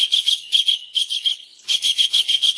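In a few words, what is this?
songbird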